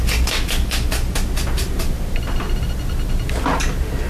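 Soft, rhythmic rustle, about five strokes a second, of fingers rubbing a pinch of garlic powder over boiled broccoli florets in a pot, stopping about two seconds in. A single soft knock follows near the end.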